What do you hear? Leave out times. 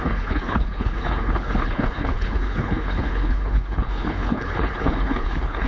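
Alpine slide sled running fast down its concrete track, a steady rattle and rumble from the runners on the trough, with wind buffeting a head-mounted camera's microphone.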